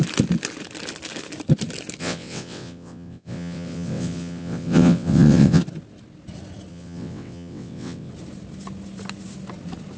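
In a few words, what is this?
plastic packaging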